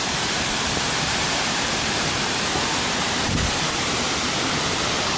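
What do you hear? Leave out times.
Tall waterfall's steady rush of falling water.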